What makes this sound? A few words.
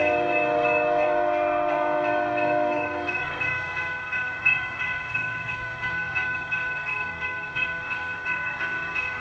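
train horn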